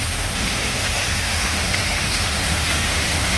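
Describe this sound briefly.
Two-tiered outdoor water fountain splashing steadily as water falls from its upper bowls into the wide basin, with a steady low rumble underneath.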